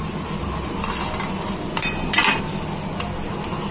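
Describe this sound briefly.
Curry leaves being plucked off their stems onto a stainless steel plate.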